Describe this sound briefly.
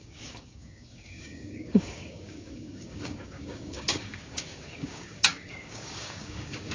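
Australian Shepherd puppies squeaking and yipping as they play.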